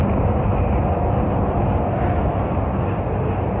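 Slow-moving freight train of covered hopper cars rolling past: a steady low rumble of steel wheels on the rails.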